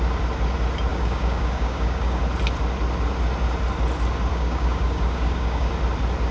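Semi-truck engine idling, a steady low rumble heard inside the cab, with a couple of faint sipping or spoon clicks from eating soup off a wooden spoon, about two and a half seconds in and near the end.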